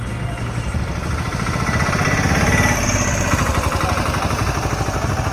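Small motor vehicle engine running close by, getting louder to a peak about two and a half seconds in and then easing, over the sound of passing road traffic.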